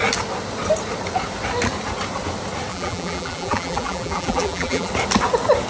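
Dog whining: faint short whimpers early on, then a quick run of four or five short whines about five and a half seconds in, each dropping in pitch. Scattered light clicks sound throughout.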